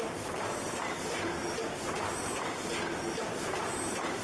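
A 600-horsepower Snow-Holly Works (Worthington) horizontal reciprocating natural-gas engine-compressor running steadily. It gives an even mechanical clatter of about two and a half knocks a second over a constant hiss.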